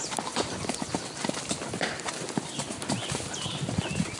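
Horses' hooves clip-clopping at a walk on a dirt trail, a Tennessee Walking Horse's among them, heard as irregular sharp clops.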